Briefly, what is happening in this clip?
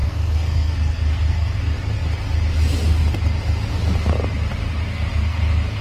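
Helicopter with its main rotor turning on a helipad, heard as a steady, fluttering low rumble, muffled through window glass.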